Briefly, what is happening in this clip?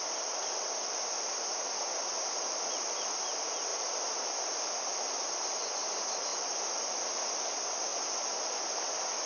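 Loud, steady, high-pitched chorus of cicadas over the even rush of a shallow flowing river.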